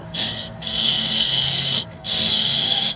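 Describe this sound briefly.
Wood lathe spinning a small wooden spindle while a hand-held chisel cuts it: hissing, scraping cuts that stop and start several times as the tool is taken off and set back, over the lathe's steady hum.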